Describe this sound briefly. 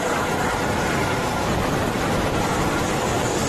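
Hypertherm Powermax85 plasma cutter on a CNC table, arc cutting through steel plate with a steady hiss.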